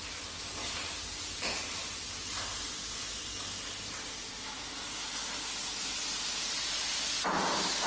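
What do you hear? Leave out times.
Handling noise of small metal slug-mold parts: scattered light clicks and taps over a steady hiss.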